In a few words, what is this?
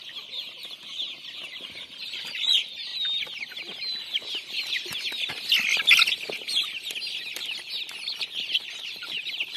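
chickens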